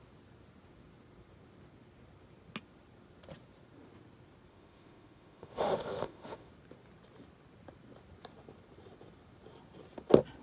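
Protective film being peeled off a small thermal pad and the pad pressed onto a chip: a short tearing rustle about six seconds in and another near the end, with a sharp tick a little before three seconds and faint handling taps, otherwise quiet.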